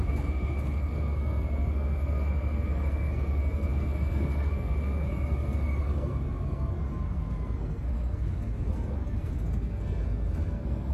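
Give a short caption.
Volvo B7TL double-decker bus on the move, heard from inside: its 7-litre six-cylinder diesel engine running with a steady low rumble and a faint whine from the drivetrain.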